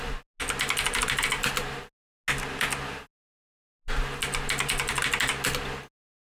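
Typing on a computer keyboard: bursts of quick keystrokes as a sudo password is entered, rejected and typed again. The sound drops to dead silence between the bursts and after the last one, about a second before the end.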